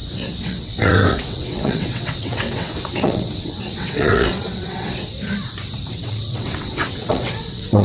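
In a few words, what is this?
bamboo pole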